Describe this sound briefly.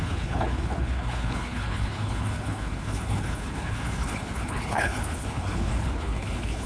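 Wind blowing on the microphone, a steady low rumble, with a few faint brief sounds in the distance.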